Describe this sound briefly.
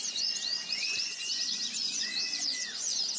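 Many white-eyes (pleci) singing at once, as at a songbird contest: a dense, fast, high-pitched twittering that never lets up, with a few longer whistled notes lower down.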